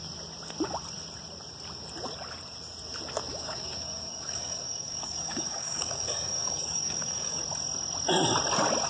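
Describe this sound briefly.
Fish feeding at the surface of a pond: small plops and splashes scattered throughout.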